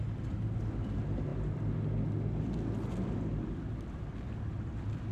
Castello, Venise, Italie - People in Venezia
People in Venezia, near the Biennale, Zoom H6